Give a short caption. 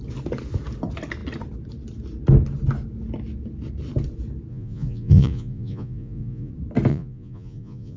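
Hands working at the stuck plastic screw cap of a drink carton with a cloth and an adjustable wrench: scattered scrapes, crinkles and sharp taps.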